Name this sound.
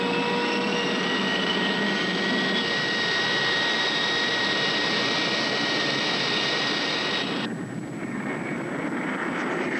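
jet engine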